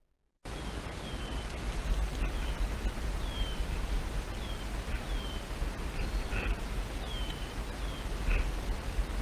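A bird repeating a short, falling whistled note about once a second, over a steady low rumble of wind on the microphone; the sound starts abruptly about half a second in.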